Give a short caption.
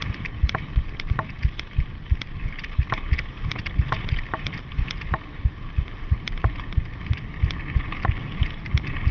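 Mountain bike rolling over a rough, rocky dirt trail: a steady low rumble from the tyres with frequent sharp clicks and knocks as the bike rattles over bumps and stones, plus some wind on the microphone.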